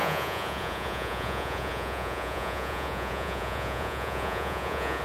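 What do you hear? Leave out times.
Truck-mounted borewell drilling rig running.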